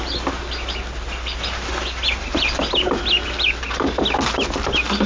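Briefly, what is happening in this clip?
Newly hatched Indian Runner ducklings peeping.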